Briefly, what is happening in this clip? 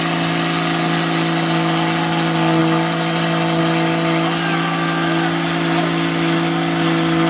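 Pickup truck engine held at high revs as the truck churns through deep mud with its tyres spinning.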